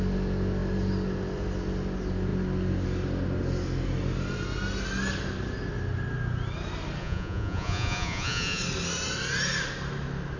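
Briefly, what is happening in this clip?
GEPRC Cinelog35 FPV cinewhoop's brushless motors whining in flight, in repeated swells whose pitch sweeps up and down as the throttle is worked.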